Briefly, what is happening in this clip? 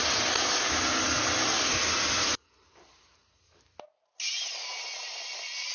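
Handheld electric belt sander running, its abrasive belt rubbing across a raintree wood slab in a steady sanding noise.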